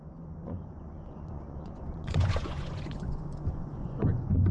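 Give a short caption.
A hooked smallmouth bass splashing at the surface right beside a kayak as it is landed.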